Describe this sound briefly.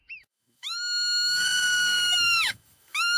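Two long, loud, high whistling calls, typical of a bull elk bugling, between runs of short high animal chirps: two groups of four before, and about seven quick falling squeaks after.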